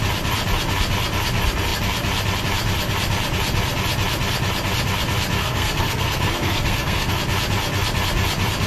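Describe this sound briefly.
Ceiling fan running with a low hum while its spinning blades brush against a sheet of paper held into their path, a steady fast rasping flutter that shows the blades wobbling.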